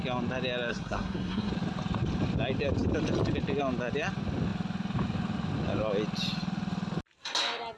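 Motorbike engine running steadily while riding, with talking over it; the engine sound cuts off abruptly about six and a half seconds in.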